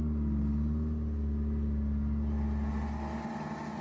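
The amphibious boat's 1.5-litre four-cylinder Ford engine running steadily as it drives the tracks. A hiss joins in about halfway through, and the deepest part of the hum drops away near the end.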